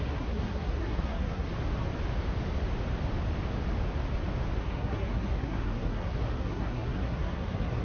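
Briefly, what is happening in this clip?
Iguazú Falls and the rapids below them rushing.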